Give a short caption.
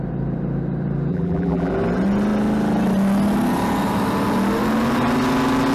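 V8 car engine heard from inside the cabin, cruising steadily.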